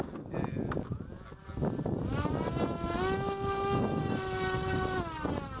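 Electric motor and propeller of an RQ-11 Raven hand-launched drone being run up before launch: a buzzing whine that climbs in pitch about one and a half seconds in, steps up again and holds, then winds down near the end.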